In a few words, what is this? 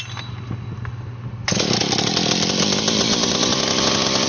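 chainsaw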